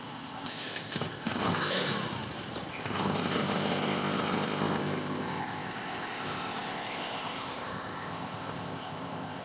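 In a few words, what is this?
vehicle engine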